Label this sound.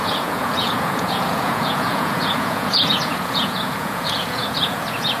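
dog chewing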